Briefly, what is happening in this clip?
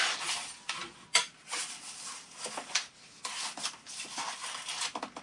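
Putty knife scraping under the foam-rubber seal of a power-vent water heater's sheet-metal blower hood, with irregular metallic clinks and scrapes as the stuck hood is pried and rocked loose.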